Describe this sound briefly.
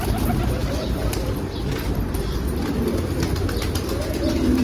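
Domestic pigeons cooing in a loft.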